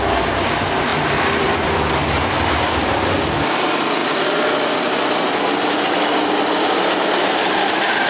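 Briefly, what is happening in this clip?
Steady mechanical rumble of dirt-track modified race cars running slowly under a caution flag, heard from across the track.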